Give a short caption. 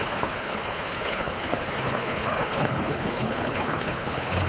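Heavy rain falling onto flooded streets, a steady hiss.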